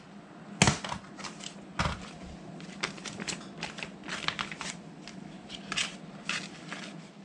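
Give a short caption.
Clear plastic vacuum-sealer bag crinkling and rustling in the hands as apple slices are put into it, in irregular crackles.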